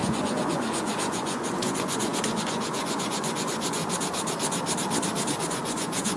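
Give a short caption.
A colourless blender pencil rubbing steadily over layered coloured pencil on paper, a faint continuous scratchy rubbing as the pigment layers are blended together.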